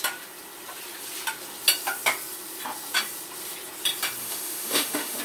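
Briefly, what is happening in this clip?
Dishes and cutlery clinking and knocking at irregular intervals as dishes are washed, over a steady sizzle from a pancake frying in an oiled pan.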